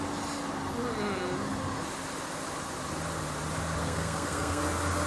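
Diesel engine of a road-train truck running as it drives through floodwater across a causeway, with a steady rush of water. The sound grows slowly louder as the truck approaches.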